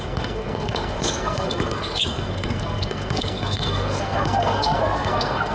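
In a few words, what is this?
basketball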